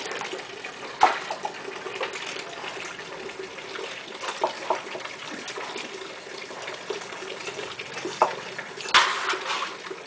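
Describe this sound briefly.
Water running from a rubber hose and splashing into a large stainless-steel pot: a steady gush.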